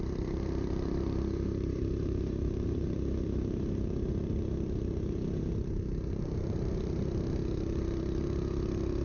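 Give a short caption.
Coleman CT200U-EX mini bike's single-cylinder engine, fitted with a straight pipe, running under way.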